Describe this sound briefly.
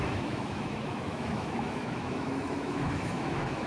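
Steady street traffic at a city intersection: cars driving through with engine and tyre noise.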